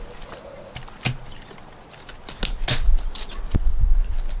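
Light clicks and taps of tools and small metal and plastic parts being handled while a tablet is taken apart, with one sharper click about three seconds in.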